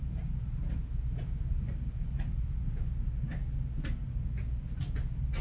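Footsteps, about two a second, over a steady low room hum, louder and sharper near the end as they come closer.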